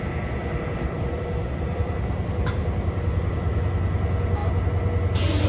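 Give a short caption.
NJ Transit passenger coaches rolling past close by with a steady low rumble of wheels on rail and a couple of faint clicks.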